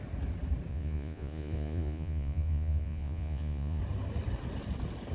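Engine of a lifted off-road 4x4 SUV running at low speed as it rolls slowly across a gravel floor: a steady low rumble.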